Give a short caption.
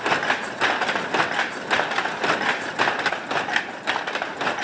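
Early Shōwa-era Toyoda automatic power loom running and weaving: a fast, steady mechanical clatter of rapid clicks and knocks.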